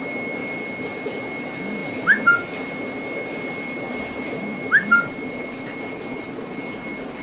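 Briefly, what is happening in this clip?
Steady hum and hiss of fish-tank pumps and water circulation.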